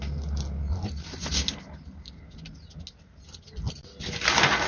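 Light scattered ticks from a tracing wheel rolled over kraft pattern paper. About four seconds in comes louder rustling of the paper as it is handled.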